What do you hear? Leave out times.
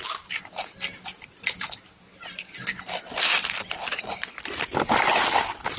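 Someone crunching and chewing thin, Pringle-like pressed potato chips (Mega Line Chips), a steady run of crisp crackles with a few louder bursts. The chips' cardboard box and foil bag rustle now and then as they are handled.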